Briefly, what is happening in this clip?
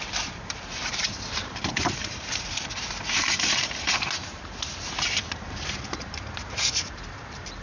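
Paper pages of a small booklet being handled and turned.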